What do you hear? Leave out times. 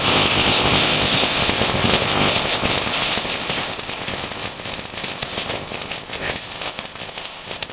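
Three small firework ground fountains burning together: a steady hissing spray of sparks with fast crackling throughout.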